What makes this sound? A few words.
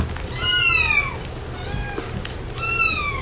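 kitten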